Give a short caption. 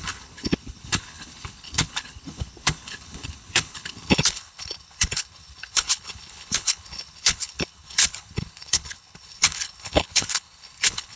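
A pick digging into hard clay and soft rock.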